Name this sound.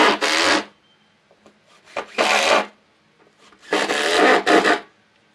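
hand tool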